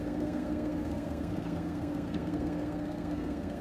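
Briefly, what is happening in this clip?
Diesel engine of a JCB 3DX backhoe loader running at a steady speed while the backhoe digs, with a few short knocks.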